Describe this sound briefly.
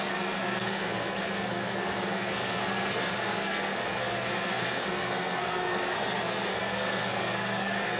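Liebherr R 996 mining excavator running under load as it loads a haul truck: a steady, deep machinery drone, with a faint, slightly wavering high whine on top.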